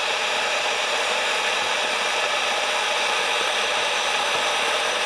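Glass electric kettle heating cold water with a steady hiss as bubbles begin rising from the bottom, well before the boil.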